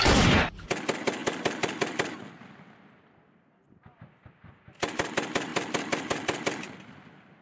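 Imitation machine-gun fire: two rapid bursts of about nine shots a second, each trailing off, after a loud short rush of noise at the very start.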